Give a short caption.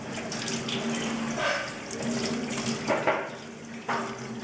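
Tap water running in a thin stream into a stainless steel sink and over a gutted whole salmon as it is rinsed by hand, with several louder splashes as the fish is turned. The cavity is being rinsed to wash out the last traces of blood.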